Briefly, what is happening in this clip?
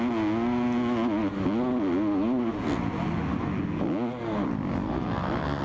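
Motocross bike engine recorded close up from a camera mounted on the bike, revving hard and falling back again and again as the rider accelerates, shifts and backs off through the corners and straights of a race lap.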